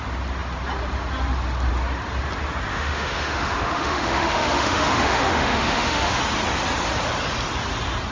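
Road traffic noise: a steady low rumble, then a swell of passing-vehicle road noise from about three and a half seconds in.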